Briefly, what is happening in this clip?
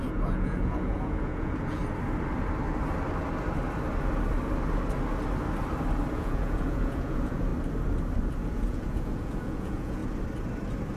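Steady road and engine noise heard inside the cabin of a moving car.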